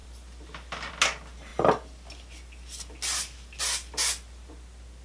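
Aerosol hairspray can sprayed onto hair in about four short hissing bursts, a little past halfway, after a couple of brief knocks from handling.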